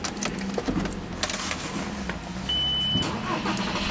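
Car ignition being switched on in an Audi A4's cabin: key and handling clicks over a low steady hum, with a single short high-pitched dashboard beep about three-quarters of the way through.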